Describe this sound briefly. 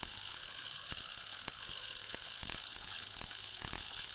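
MAG (gas metal arc) welding arc crackling and hissing steadily at 16.5 volts and 3.2 m/min wire feed, laying a vertical-up fill pass on a 12 mm steel plate butt joint.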